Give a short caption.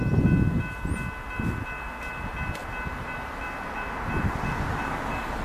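Approaching train's locomotive horn, held as one steady chord of several tones.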